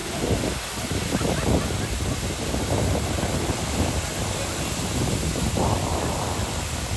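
Outdoor crowd ambience: a steady rushing wash of noise with indistinct voices of many people mixed in.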